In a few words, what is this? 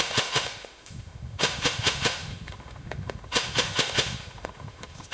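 airsoft gun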